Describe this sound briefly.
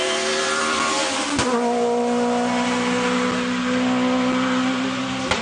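Citroën C2 rally car's engine at high revs, accelerating hard, its note climbing and stepping up through the gears.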